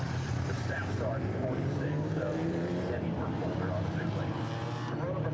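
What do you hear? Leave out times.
Hornet-class dirt-track race cars, small four-cylinder front-wheel-drive compacts, running at low pace in a lineup parade lap. Their engines make a steady low drone, and a public-address announcer's voice carries over it.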